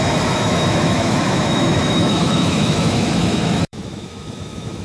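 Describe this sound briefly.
F-35B jet engine (F135 turbofan) running loud and steady, with a high whine over the rush of the exhaust.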